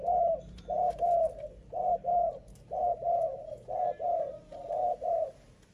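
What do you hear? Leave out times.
Spotted doves cooing.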